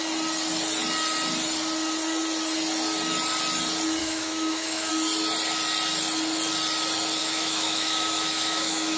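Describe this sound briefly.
Electric rotary car polisher with a buffing pad running steadily against car body paint while compounding it, a constant motor hum with a whir.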